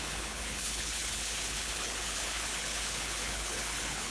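Steady, even hiss with a low hum beneath it and one short click about a second in.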